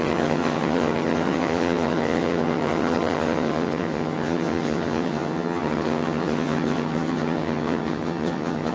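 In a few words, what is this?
subway train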